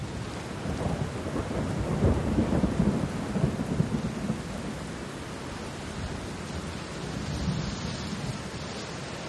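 Steady rain with a low rumble underneath, loudest about one and a half to three and a half seconds in, fading out at the end.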